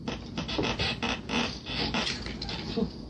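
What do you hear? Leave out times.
Two kittens play-wrestling on a carpeted cat tree.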